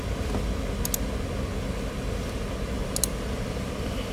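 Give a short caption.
Electric fan running steadily with a low whooshing hum, blowing air over the drone's DJI Vista video transmitter to keep it cool.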